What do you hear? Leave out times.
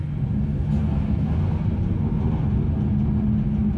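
Low steady rumble of a passenger train rolling slowly along the rails of a train ferry's enclosed deck during shunting.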